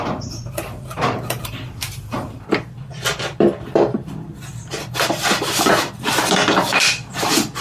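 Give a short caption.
Plywood router-jig rails and sliders being handled on a workbench.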